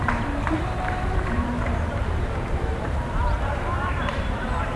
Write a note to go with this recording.
Ils sont une vingtaine de femmes et d'hommes. Ils suivent de jeunes mariés, chantent et frappent dans leurs mains. Je suis loin de la scène. Le son capté est donc de basse qualité.